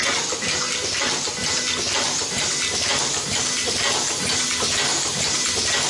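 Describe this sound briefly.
Automatic nylon zipper slider mounting machine running by itself: a steady, dense mechanical buzz from its vibratory slider feeder.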